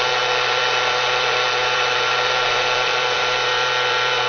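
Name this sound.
toy vacuum motor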